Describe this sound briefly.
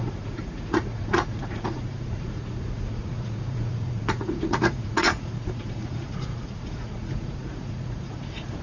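Scattered metallic clinks and taps of hand tools and alternator parts being handled.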